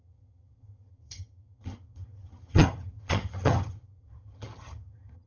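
Cardboard box of a nitro RC car being handled and opened on a rubber bench mat: a run of short knocks and cardboard scrapes, the loudest about two and a half seconds in.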